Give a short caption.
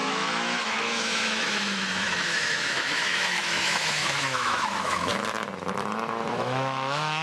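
Historic rally cars' engines revving hard and lifting off through tight hairpin corners.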